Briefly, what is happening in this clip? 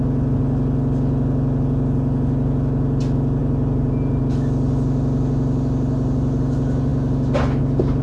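Cabin sound of an Alexander Dennis Enviro200 Dart single-deck bus under way.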